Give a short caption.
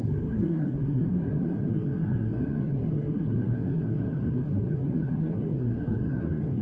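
Airbus A330-200's GE CF6-80E1 jet engines and the rushing air, heard steady and loud from inside the passenger cabin.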